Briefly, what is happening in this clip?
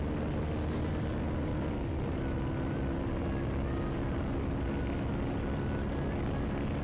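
Hero XPulse 200's single-cylinder engine running loud and steady at cruising speed through a very loud exhaust, with the engine note holding an even pitch. Wind rushes over the microphone.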